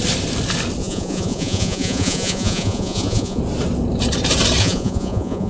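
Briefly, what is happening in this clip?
A person biting into and chewing a fried chicken sandwich close to the microphone, with crunching of the fried breading.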